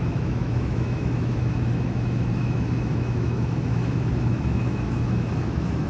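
Steady low hum with an even rushing noise and a faint high whine above it: a building's ventilation system running.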